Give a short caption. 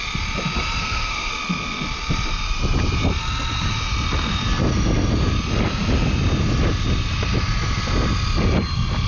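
A motor's steady high whine over a low rumble.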